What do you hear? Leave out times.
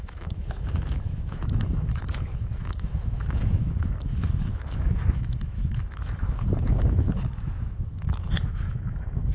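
Footsteps on lake ice, a steady run of clicks and scuffs as someone walks across the ice, with wind rumbling on the microphone.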